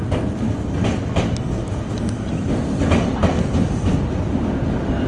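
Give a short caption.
Nankai Rapi:t electric train passing close by, wheels clacking over rail joints with a steady rumble.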